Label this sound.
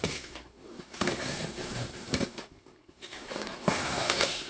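shoe brush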